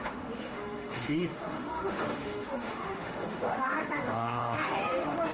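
Mostly voices: a brief spoken word early on, then high-pitched chattering voices from about three and a half seconds in. A few sharp metal clinks of a mesh noodle strainer against the stainless pot.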